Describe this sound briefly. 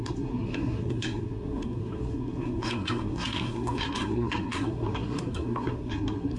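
Irregular small clicks and crackles from a hot glue gun being worked with its nozzle in a drywall hole, over a steady low hum.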